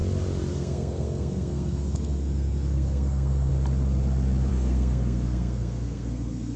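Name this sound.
vehicle engine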